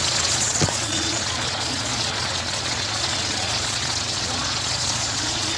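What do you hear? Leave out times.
Chicken adobo in coconut milk with papaya simmering in a pot: a steady bubbling hiss over a low hum.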